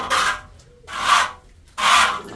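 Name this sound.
scraping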